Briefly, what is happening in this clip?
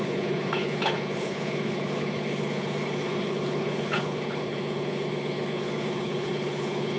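Metal clinks and knocks of a spanner on the chain-tightener bolt's lock nuts as they are loosened.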